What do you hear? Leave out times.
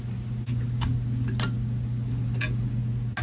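Light clicks and taps of hard plastic model airliner parts being handled.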